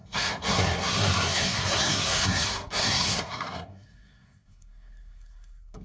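Cordless drill with a step bit boring out a hole in the car's sheet-metal dash panel. It starts again after a brief pause, runs for about three and a half seconds, and then stops.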